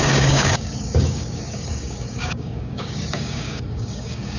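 French toast frying in butter on a stovetop griddle: a soft, steady sizzle with a few faint light clicks. Before that, under a second of louder outdoor noise with a low hum cuts off suddenly.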